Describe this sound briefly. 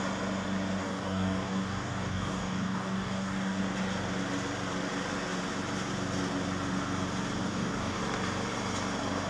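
Small riding-mower engines running.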